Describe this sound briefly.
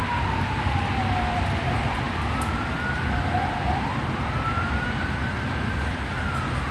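An emergency vehicle siren wailing.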